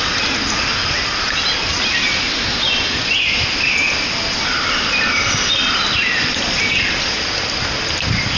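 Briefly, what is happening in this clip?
Outdoor summer ambience: birds chirping over and over throughout, over a steady, high-pitched insect drone. A few sharp clicks stand out.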